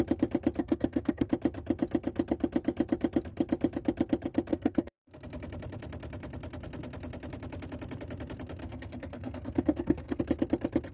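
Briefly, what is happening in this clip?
Rapid, even knocking from under a Mercedes-Benz W124 with the engine running, over a steady low hum. It comes from the driveshaft (cardan shaft) centre support, whose rubber mount has split apart.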